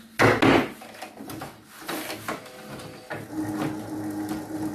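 A stack of printer paper and the plastic input tray of an HP Envy 6032e inkjet printer being handled as paper is loaded. Two sharp knocks come about half a second in, then light scraping of paper against the tray, and a faint steady hum from about three and a half seconds.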